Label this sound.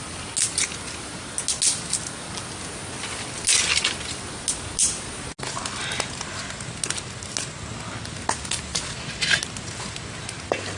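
cutting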